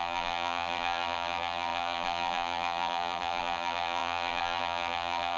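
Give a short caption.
Sound-fitted model diesel locomotive idling, its engine recording played steadily through the model's small speaker.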